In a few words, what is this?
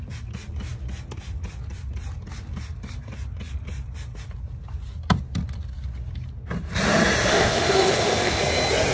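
drill brush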